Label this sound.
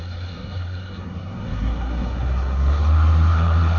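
tracked carrier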